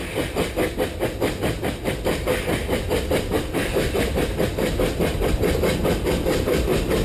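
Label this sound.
steam locomotive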